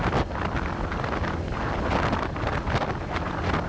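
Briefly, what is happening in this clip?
Wind buffeting the microphone of a riding motorcycle or scooter, in constant gusts, with the two-wheeler's engine humming steadily underneath.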